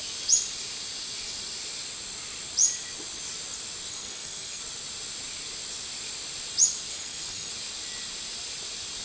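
A short, high bird chirp sounds three times, a few seconds apart, over a steady high-pitched hiss.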